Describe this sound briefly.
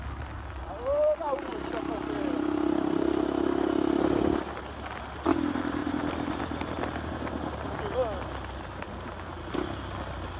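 Motorcycle engine heard from on board on a dirt road.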